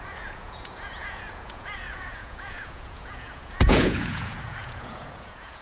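Birds calling in a run of short, arching calls. About three and a half seconds in, a single loud gunshot cracks out and echoes away over a second or two.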